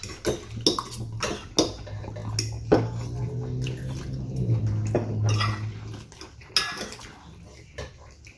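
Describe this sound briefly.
Metal fork scraping and clinking against a ceramic plate as food is gathered up, in many sharp irregular clicks.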